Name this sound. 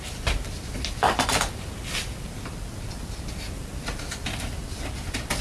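door frame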